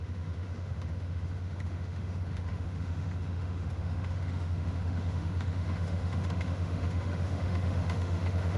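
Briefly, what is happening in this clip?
Kubota DC-70 rice combine harvester running steadily under load as it cuts and threshes rice, its diesel engine hum and threshing machinery noise growing steadily louder as it approaches.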